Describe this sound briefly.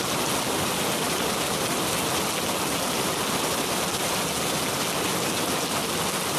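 Steady rain falling: an even hiss with scattered light drop ticks.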